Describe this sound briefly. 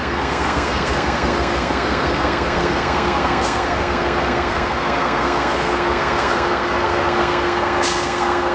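Passenger train passing close.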